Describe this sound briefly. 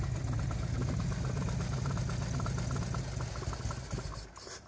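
1998 Harley-Davidson FLSTS Heritage Springer's air-cooled V-twin idling steadily.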